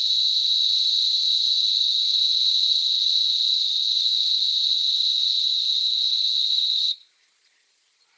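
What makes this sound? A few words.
animal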